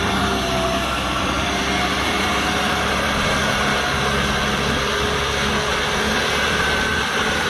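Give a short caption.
Kubota M6040 SU tractor's four-cylinder diesel engine running steadily under work.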